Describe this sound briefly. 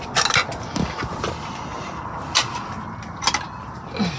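Several cats eating wet cat food from a plate, with soft chewing and smacking and scattered sharp clicks and clinks of a metal spoon and food can.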